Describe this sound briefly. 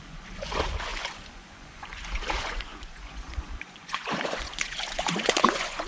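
Creek water splashing and sloshing: a few short splashes.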